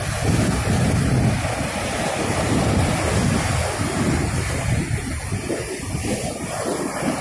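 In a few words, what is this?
ocean waves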